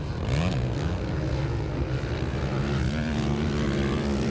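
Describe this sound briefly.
Dirt bike engines racing, revving up and down so the pitch keeps rising and falling.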